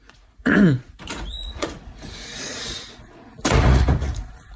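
Handling noise from a handheld phone being moved about: a short sound falling in pitch about a second in, scattered clicks, a rustle, then a loud thud about three-quarters of the way through.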